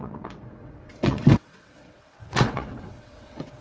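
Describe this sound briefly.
Rustling of dry corn husks with a few knocks and thuds as ears of unhusked corn are handled and laid inside a microwave oven.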